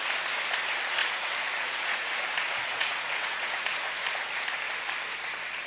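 Large seated audience applauding, many hands clapping at once; the applause cuts in suddenly and dies away near the end.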